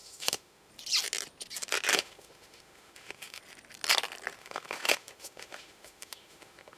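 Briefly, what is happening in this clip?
Purple banana flower bracts being peeled back and torn off by hand, in irregular crisp snaps and short tearing rustles that come in small clusters.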